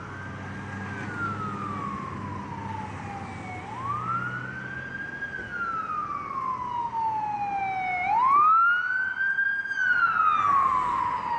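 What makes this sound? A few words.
siren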